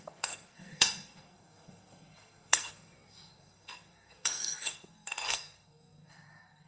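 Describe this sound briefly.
Steel spoon clinking and scraping against a glass bowl and a china plate as soaked phulkiyan are spooned into yogurt. The clinks are scattered and irregular.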